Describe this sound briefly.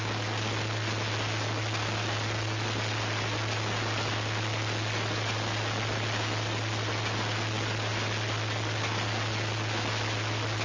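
Turntable noise performance: a steady, very loud wall of harsh noise over a heavy low drone.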